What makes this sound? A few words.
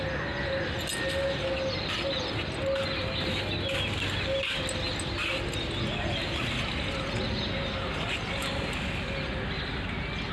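ambience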